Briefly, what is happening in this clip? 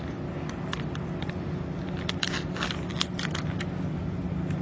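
Cat chewing and licking wet food from a metal bowl close to the microphone.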